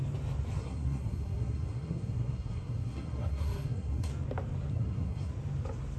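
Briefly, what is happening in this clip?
Long slicing knife cutting grilled beef and pepper on a wooden cutting board, scattered knocks of the blade on the board.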